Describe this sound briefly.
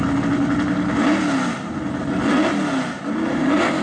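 Drag-racing car engines running loudly at idle on the starting line.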